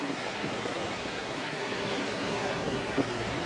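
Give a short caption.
Ocean surf breaking and washing onto a sandy beach, a steady rush of noise.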